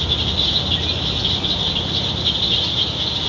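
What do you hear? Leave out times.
A steady, high-pitched chorus of calling swamp frogs that does not let up, with a low steady hum underneath.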